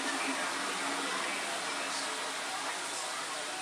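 Steady hubbub of a busy indoor play hall: many indistinct voices blended into a continuous hiss, with no single voice standing out.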